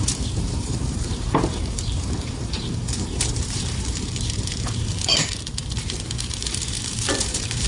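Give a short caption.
Tomatillos, tomatoes and serrano chiles set down one at a time on a foil sheet on a gas grill grate, giving scattered knocks and foil crinkles over a faint steady hiss.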